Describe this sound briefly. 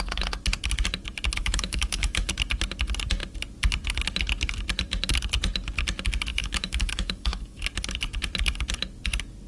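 Fast typing on a Zifriend T62 60% plastic mechanical keyboard: first on its clicky blue switches.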